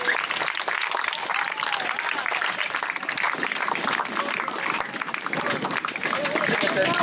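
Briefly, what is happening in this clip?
Onlookers cheering and clapping after a baptism immersion.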